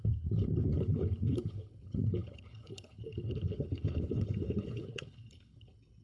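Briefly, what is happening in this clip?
Muffled water sloshing and gurgling picked up by an underwater camera.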